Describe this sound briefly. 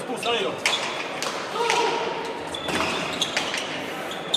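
Hand-pelota rally: irregular sharp smacks of bare hands striking the hard ball and the ball hitting the walls and floor, echoing in the indoor court, with voices in the background.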